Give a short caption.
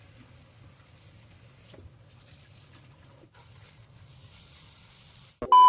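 Knife chopping through a firm white root on a wooden cutting board.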